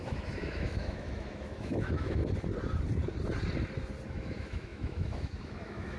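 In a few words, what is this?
wind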